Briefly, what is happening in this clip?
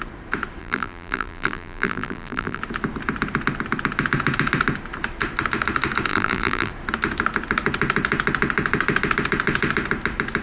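Typing on a Gamakay 87 mechanical keyboard fitted with TTC Orange linear switches lubed with 205g0, a fast continuous run of keystrokes.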